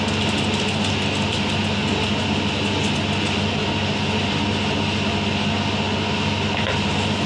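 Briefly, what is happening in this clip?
A steady machine hum, like a fan or appliance motor.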